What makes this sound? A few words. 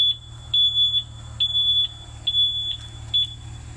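reverse alarm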